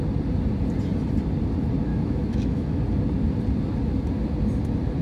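Steady roar of engine and airflow noise inside an airliner's passenger cabin on approach to landing, heaviest in the low end, with a faint steady hum above it.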